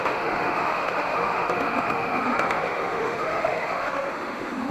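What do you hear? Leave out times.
OO gauge model train running along its track, heard from on board: steady wheel-on-rail and motor noise.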